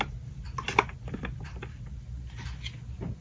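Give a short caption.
Scattered light clicks and knocks of a stroller's rear wheel axle and brake assembly, plastic and metal parts being handled and fitted into the frame.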